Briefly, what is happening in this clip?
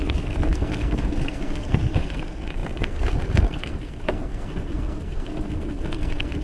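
Riding a mountain bike along a dirt trail: wind buffets the camera microphone and the tyres rumble over the ground, with frequent short rattles and knocks from the bike over bumps.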